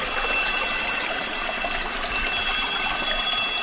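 Soft chimes ringing: several high, clear tones that hold and overlap, with a new cluster coming in about halfway through and dying away near the end.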